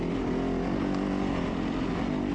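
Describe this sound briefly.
2020 Yamaha YZ450F dirt bike's single-cylinder four-stroke engine running hard while ridden, its note rising and falling again and again as the throttle is worked.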